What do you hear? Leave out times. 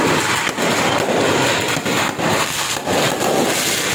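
Aerial fireworks going off in quick succession: a dense, unbroken run of bangs and crackling bursts.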